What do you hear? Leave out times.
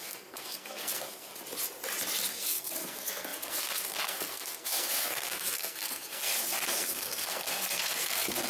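Unboxing handling noise: a cardboard box being opened and a mini sewing machine in foam packing lifted out.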